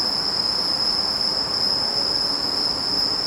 대한민국 서울특별시 서초구 우면동 627-1 - Rural Area, Umyeon-dong, Night
Rural Area, Umyeon-dong, Night, automobile passing by
우면동 주택가, 밤, 오토바이